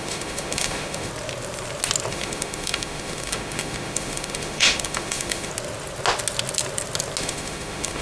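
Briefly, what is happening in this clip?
Wood logs burning in a fireplace, crackling with irregular sharp pops and snaps, a few much louder than the rest.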